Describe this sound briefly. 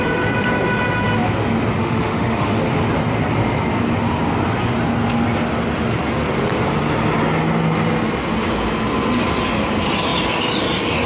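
Articulated city buses passing close as they turn and pull away, engines running under a steady street-traffic noise.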